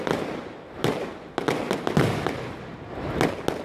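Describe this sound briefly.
Aerial fireworks shells bursting in quick succession.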